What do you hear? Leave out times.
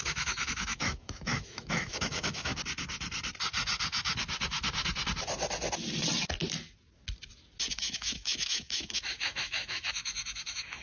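Pencils scratching and rubbing on paper in shading strokes, with a fingertip rubbing over charcoal to blend it. The strokes stop abruptly now and then before starting again.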